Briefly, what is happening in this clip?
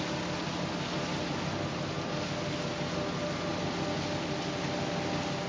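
The Federal Kumano bulk carrier's engine running steadily as the ship passes close by: a low, even pulsing hum that grows slightly louder as the ship draws nearer.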